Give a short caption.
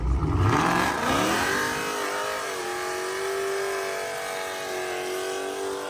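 Dodge Charger V8 doing a burnout.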